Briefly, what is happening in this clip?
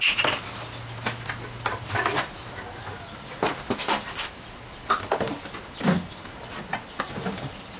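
Scattered clicks, taps and light knocks of a plastic siphon hose and a plastic jug being handled as the hose is run from a scooter's fuel tank down to the jug.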